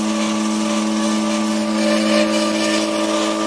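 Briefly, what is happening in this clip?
Pressure washer running with a steady, even hum while its wand sprays water onto paver tiles to strip off spilled paint.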